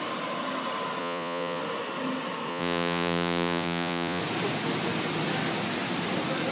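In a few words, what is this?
car engine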